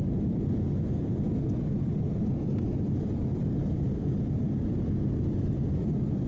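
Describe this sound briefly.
Airbus A330-200 cabin noise during the landing rollout on a wet runway: a loud, steady rumble of the engines, airflow and wheels, heard inside the cabin.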